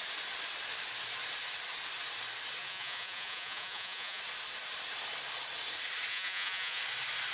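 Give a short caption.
Plasma cutting torch on a CNC table cutting metal, giving a loud, steady hiss of arc and compressed air.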